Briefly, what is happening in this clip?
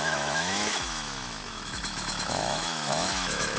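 100cc two-stroke motorised-bicycle engine running under way, its pitch wavering quickly up and down in stretches as the throttle is worked.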